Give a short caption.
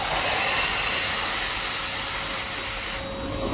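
Electric air blower filling a PVC inflatable horse.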